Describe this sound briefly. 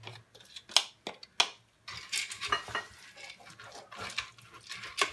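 Wooden spoon scraping lentils out of a plastic sieve into an aluminium pressure cooker and stirring them in the pot.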